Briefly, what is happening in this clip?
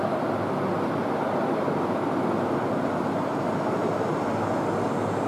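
Steady rushing background noise with a low hum throughout.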